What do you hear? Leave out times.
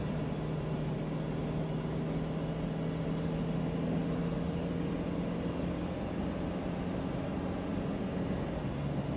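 Jeep TJ Wrangler's swapped-in Volkswagen 1.9 TDI (BEW) diesel engine, heard from inside the cab while driving. The engine pitch climbs, drops back at a gear change, and climbs again.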